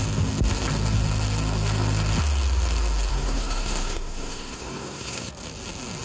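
MIG welding arc from a Prime Weld MIG180 laying a bead on the steel mower deck of a Cub Cadet LTX1045: a steady sizzling hiss, with one sharp pop about three-quarters of half a second in.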